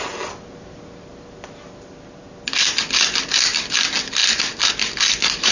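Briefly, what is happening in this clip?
A spoon mixing egg-mayonnaise filling in a glass bowl, wet scraping and mashing strokes.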